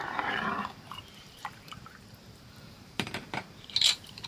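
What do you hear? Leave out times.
Dishes and utensils clinking and clattering as they are handled: a scatter of sharp clicks.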